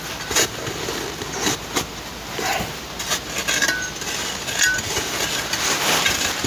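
A steel spade digging into sandy soil: scattered soft scrapes and crunches of the blade, the clearest about half a second in and again about four and a half seconds in.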